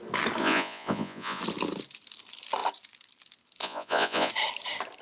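Metal jewelry, a silver bead necklace and chain, jangling and clinking as it is picked up and moved about on a tray: irregular runs of small, quick clicks.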